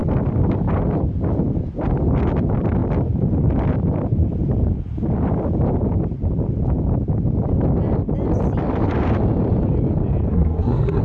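Wind buffeting a phone's microphone: a loud, steady low rumble with small gusty dips.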